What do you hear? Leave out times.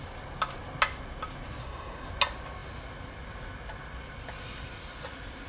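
Chopsticks stirring quickly in a bowl or pan, a fast run of light clicks.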